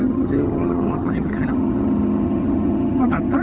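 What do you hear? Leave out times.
Kawasaki Z800 inline-four engine heard from the rider's seat, its pitch swinging up and down with quick throttle changes in slow traffic.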